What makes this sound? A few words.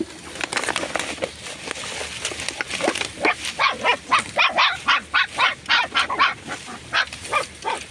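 puppy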